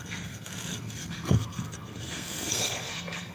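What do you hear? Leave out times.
Zebra dove (perkutut) cooing.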